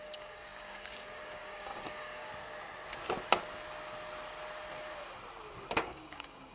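A steady high whine, like a small electric motor, that slides down in pitch about five seconds in, with a few sharp knocks, the loudest about three and a half and six seconds in.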